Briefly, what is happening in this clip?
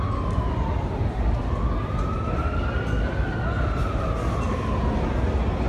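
Emergency vehicle siren in wail mode.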